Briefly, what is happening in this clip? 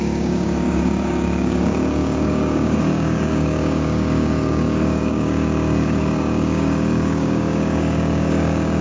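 Suzuki DF2.5 four-stroke single-cylinder outboard motor running steadily under way.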